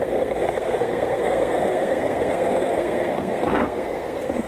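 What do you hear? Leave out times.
Skateboard wheels rolling over pavement in a steady rumble.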